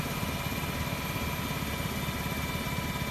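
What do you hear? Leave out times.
Steady aircraft engine drone heard from inside the cabin.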